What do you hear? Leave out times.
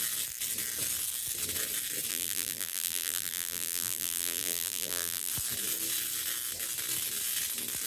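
Large Tesla coil firing continuously, its spark streamers from the top toroid buzzing steadily, the sound sitting mostly high in pitch.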